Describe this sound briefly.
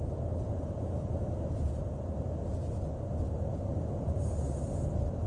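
Steady low rumble of engine and airflow noise inside a KC-135 tanker's boom operator compartment in flight.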